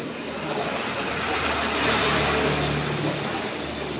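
Low rumble and hiss of a motor vehicle passing, swelling to its loudest about halfway through, then easing.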